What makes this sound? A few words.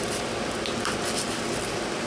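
room tone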